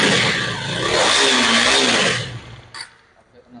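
KTM Duke 250's single-cylinder engine revved briefly through its underbelly exhaust, the pitch climbing and falling back, before the sound falls away about three seconds in.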